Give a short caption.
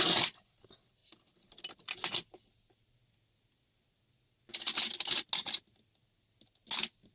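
Hand rummaging through a pile of scrap steel offcuts: several bursts of metal pieces scraping and clinking against each other.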